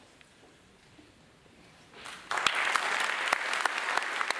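Audience applause that starts about two seconds in and quickly becomes loud, with sharp single claps standing out close by.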